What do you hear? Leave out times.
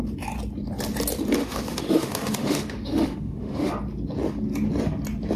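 A crinkly chip bag of Miss Vickie's jalapeño kettle chips being handled and pulled open.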